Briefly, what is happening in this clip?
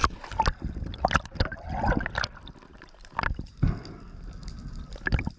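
Muffled underwater water noise through a camera housing: irregular sloshing and gurgling surges, with sharp knocks and clicks, while a speared amberjack is handled on the spear line.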